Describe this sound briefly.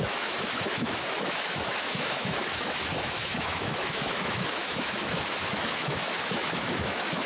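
Horses wading through a shallow creek, their legs churning and splashing the water in a steady rush.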